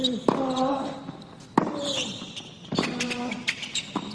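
A tennis rally: rackets strike the ball about once a second, each stroke followed by a short grunt from the hitting player.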